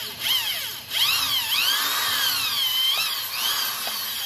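Handheld electric drill boring holes in a wooden slat. Its motor whine rises and falls in pitch several times as the bit works into the wood, then cuts off at the end.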